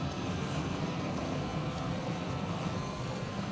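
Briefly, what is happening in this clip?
A 400-model flat-die wood pellet mill running steadily under load, its electric drive and die giving a loud, even drone as it presses sawdust into pellets.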